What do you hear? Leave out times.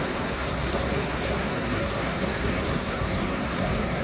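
Waste medical blister aluminium recycling machine running steadily with a loud, even mechanical noise as it grinds and separates the material.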